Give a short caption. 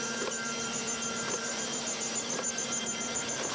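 Concrete mixer truck running at the pour, its machinery giving a loud, steady mechanical whine with several held tones.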